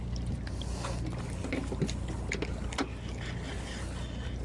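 A steady low mechanical hum, with several short clicks and knocks scattered through it; the sharpest knock comes about three seconds in.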